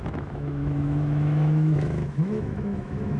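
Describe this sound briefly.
BMW M2's turbocharged straight-six engine heard from inside the cabin under hard acceleration. The engine note holds and climbs, breaking off at the gear changes a few times.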